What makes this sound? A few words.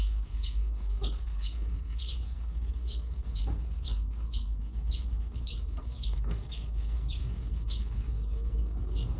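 spray can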